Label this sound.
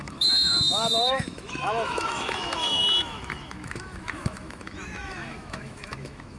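whistle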